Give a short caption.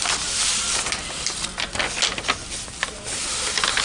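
Sheets of drawing paper rustling and crinkling as they are handled right up against the microphone.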